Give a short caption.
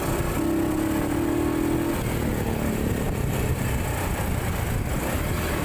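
Motorcycle engine running at riding speed, mixed with heavy wind noise on the microphone. A steady engine hum comes and goes a few times.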